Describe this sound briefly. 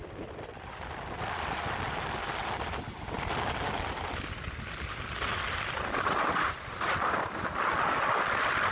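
Sea waves breaking and washing over a rocky shore, rough and surging, with wind buffeting the microphone.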